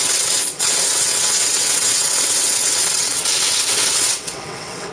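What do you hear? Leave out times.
MIG welder arc crackling steadily as the torch runs on steel plate.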